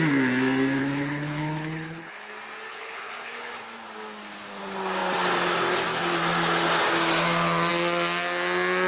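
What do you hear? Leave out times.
A race car's engine revving hard through a cone slalom, the pitch climbing and dropping again and again as the driver goes on and off the throttle.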